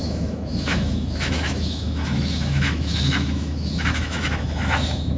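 Pen writing by hand on paper: faint, irregular scratchy strokes.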